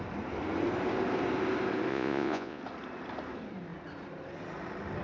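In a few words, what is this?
wheel loader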